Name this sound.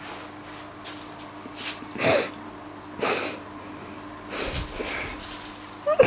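plastic bag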